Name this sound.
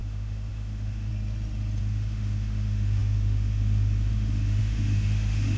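rumble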